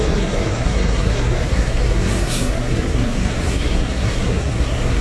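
Intercity coach bus engine running close by with a steady low rumble amid street traffic, with a brief high hiss about two and a half seconds in.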